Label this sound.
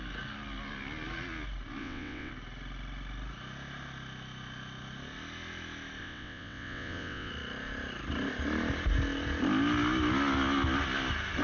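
motorcycle engine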